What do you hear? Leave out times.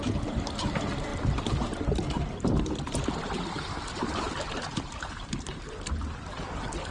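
A boat trailer carrying a rigid inflatable boat being rolled by hand down a concrete slipway into the water, rattling and knocking.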